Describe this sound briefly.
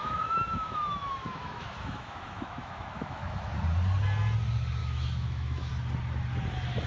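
Emergency vehicle siren wailing.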